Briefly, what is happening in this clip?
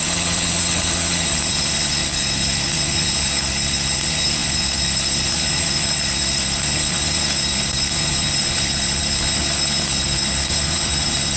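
Helicopter's steady engine and rotor drone with constant high whining tones, faint.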